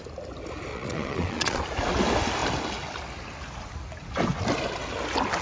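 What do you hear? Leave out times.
Shallow seawater sloshing and splashing close by as a person wades and swims. There are several louder spells of splashing over a steady low wash.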